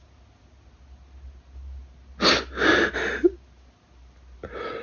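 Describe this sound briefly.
A man sniffling and sobbing into his hands: a few short, noisy breaths with pauses between them.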